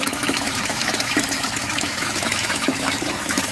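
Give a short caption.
Water pouring steadily into a koi pond from an inlet pipe, splashing and churning at the surface.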